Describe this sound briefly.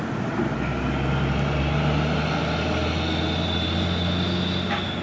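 Diesel tanker truck engines on the road. The truck that has just passed fades off.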